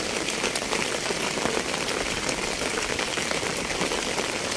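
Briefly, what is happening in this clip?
Steady rain falling on a surface: an even hiss with many fine drop taps, unchanging throughout.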